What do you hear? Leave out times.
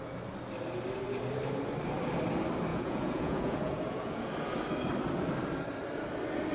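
Budd-built Baltimore Metro Subway train pulling out along the platform at close range: the traction motors whine, rising in pitch as it gathers speed, over steady wheel and rail noise.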